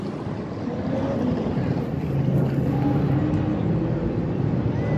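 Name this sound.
race car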